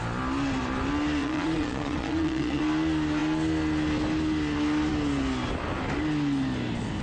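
Motorcycle engine revved up and held at high revs for about five seconds, then dropping, followed by a second, shorter rev that falls away near the end.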